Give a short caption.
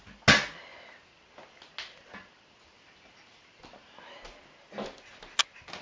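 Camera handling noise over a tile floor.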